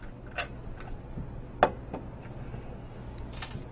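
A man drinking from a stainless steel tumbler and setting it down, heard as a few small clicks and knocks, the loudest just under two seconds in.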